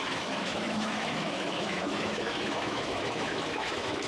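Water running steadily, an even continuous rush.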